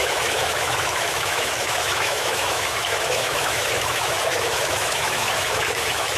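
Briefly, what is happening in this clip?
Steady running-water sound, the masking background of a subliminal audio program.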